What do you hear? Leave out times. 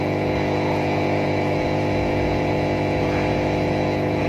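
Steady electric hum of an aquarium air pump running the bubbling gravel filter, made of several fixed tones.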